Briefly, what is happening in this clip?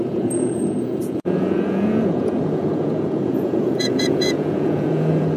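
Car engine and tyre noise heard from inside the moving car's cabin: a steady low hum.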